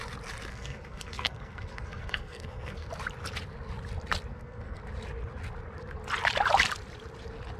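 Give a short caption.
Shallow creek water running over rocks, with scattered clicks and knocks as a rusty metal trap is handled in the water.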